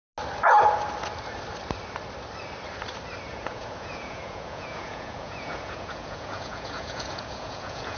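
One loud, short animal call about half a second in. It is followed by about six short, falling, high chirps from a small bird, evenly spaced, over a low background hiss.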